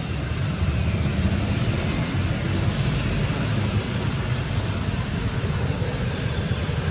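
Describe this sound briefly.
Steady low rumble with a fainter hiss over it: unbroken outdoor background noise with no distinct event standing out.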